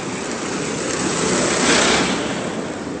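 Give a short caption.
Street ambience picked up by a handheld phone while walking, with scattered clicks of handling and footsteps and a faint steady high whine.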